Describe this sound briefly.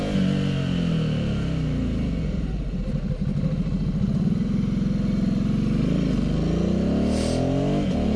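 Ducati Hypermotard's L-twin engine pulling the bike uphill, its pitch rising as it accelerates and falling as the throttle rolls off, over and over through the bends.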